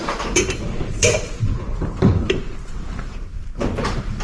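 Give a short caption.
Scattered knocks and thumps of people moving about and handling things in a house with hardwood floors.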